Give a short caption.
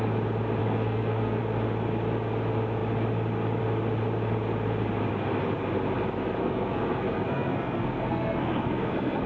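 Cessna 172 Skyhawk's four-cylinder piston engine and propeller droning steadily, heard from inside the cabin on landing approach.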